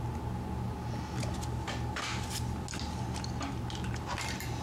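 Hands handling small tools at a fly-tying vise: a scatter of light clicks and metallic taps starting about a second in, the sharpest near the middle, over a steady low hum.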